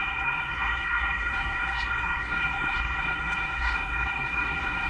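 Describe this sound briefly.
Approaching diesel train sounding its multi-note air horn.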